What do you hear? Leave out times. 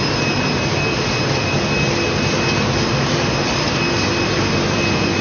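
KBA Rapida 105 sheet-fed offset press running on impression: a loud, steady mechanical whir and rush of air with a faint high whine held over it.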